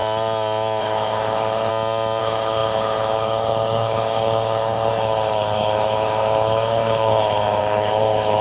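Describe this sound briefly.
Two-stroke chainsaw ripping lengthwise through an Antipolo log to saw off a plank. The engine holds a steady high note under load, with a couple of brief dips.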